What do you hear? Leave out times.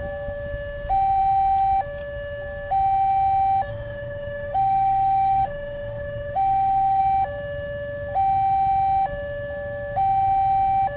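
Railway level-crossing warning signal from the horn loudspeaker on the signal post.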